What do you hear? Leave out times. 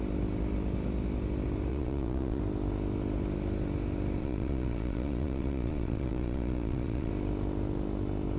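Kawasaki ZX-25R's 249 cc inline-four engine idling steadily through an SC Project titanium exhaust.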